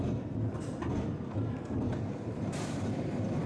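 A train running on rails, a steady low rumble with irregular pulses.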